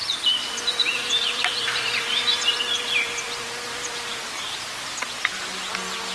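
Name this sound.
bee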